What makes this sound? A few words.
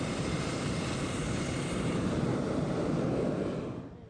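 balloon burner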